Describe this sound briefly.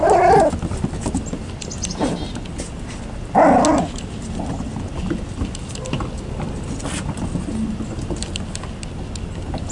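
Yorkiepoo puppies playing on wooden deck boards: claws clicking and paws pattering as they scuffle and run.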